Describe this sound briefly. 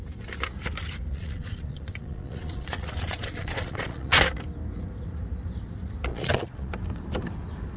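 Inside a Subaru car.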